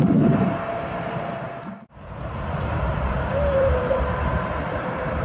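Insects trilling, a steady high buzz with a regular chirp about three times a second, over the low rumble of a taxiing twin-engine jet's engines. A short, loud rustling burst comes at the very start, and the sound cuts out for a moment about two seconds in.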